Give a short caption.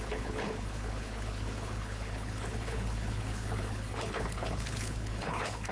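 Compact excavator's diesel engine running steadily, with stream water pouring through the broken beaver dam.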